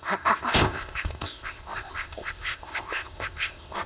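Blue Swedish ducks quacking in quick, repeated calls as feed scraps are brought out, with one loud thump about a second in.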